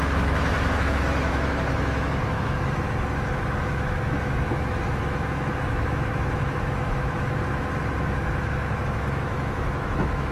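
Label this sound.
boat engine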